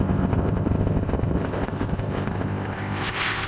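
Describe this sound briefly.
Freefall airflow buffeting the camera's microphone: a loud, steady rush of wind.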